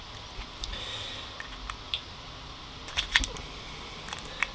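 Small plastic clicks and scrapes of a heart rate sensor pod being handled, its watch battery and cover being pressed back in with a knife blade. Scattered clicks, several close together a little past three seconds in.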